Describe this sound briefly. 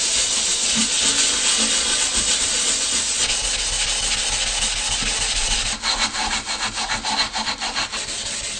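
Steel wool pad scrubbed back and forth by hand over the tarnished copper tank of an old gasoline stove: a steady rasping scrub in quick strokes.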